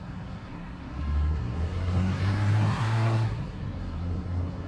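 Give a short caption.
A road vehicle drives past close by.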